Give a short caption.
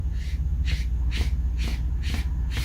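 Watercolour brush stroking back and forth across paper.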